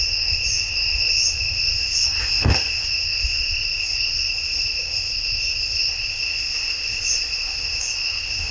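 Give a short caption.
Steady high-pitched chorus of crickets at night, unbroken throughout. A few short sharp clicks sound over it.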